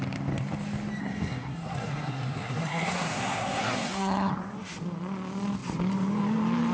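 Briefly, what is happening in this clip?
Historic rally cars driven hard on a closed stage, their engines revving up and dropping back again and again as they accelerate and change gear, one car after another.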